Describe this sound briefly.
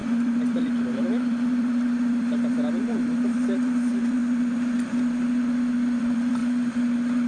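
Electric blower forcing air into a charcoal furnace that is melting bronze in a crucible.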